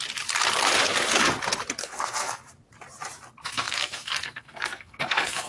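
Sheets of painting paper rustling and crinkling as the painted sheet is lifted away and a fresh sheet laid out, in three spells, the first and longest lasting over two seconds.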